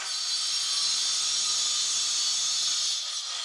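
Handheld electric marble cutter running at full speed with its blade cutting through a white marble strip: a loud, steady high-pitched whine with grinding, easing a little about three seconds in.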